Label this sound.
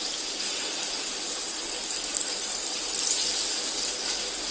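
deep fryer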